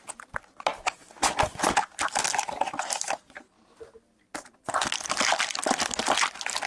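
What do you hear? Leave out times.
Foil trading-card pack wrappers being handled and torn open by hand, crinkling and ripping in irregular bursts with short pauses between them.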